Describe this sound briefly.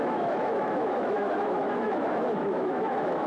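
Boxing arena crowd: many voices shouting and talking over one another in a steady din.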